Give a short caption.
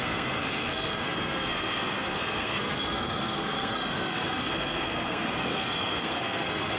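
Electric commuter train standing at a station platform, giving a steady hum with several thin high whining tones, likely from its on-board machinery such as air-conditioning units and electrical equipment.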